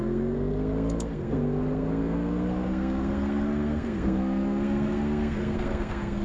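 Yamaha R1's inline-four, fitted with what the rider believes is a full Yoshimura exhaust, pulling hard up through the gears. The engine note climbs in pitch, drops sharply at two upshifts about a second and a half and three and a half seconds in, then holds steady at cruising speed.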